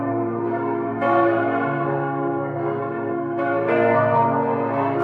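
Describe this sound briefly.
Several large church bells swinging in their belfry, heard up close.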